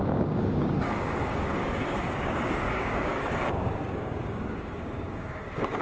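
Wind rush and road noise from a Honda Activa scooter being ridden. The hiss thins out about four seconds in as the scooter slows, and a few short sharp knocks come near the end.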